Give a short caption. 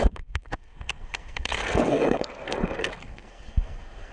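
Water rushing and gurgling around a camera riding down a water slide, with many irregular knocks.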